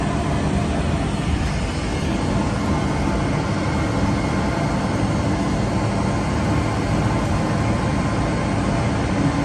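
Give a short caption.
Cabin noise inside a Boeing 777-300 taxiing: a steady low rumble from the engines at taxi power, with a faint whine over it.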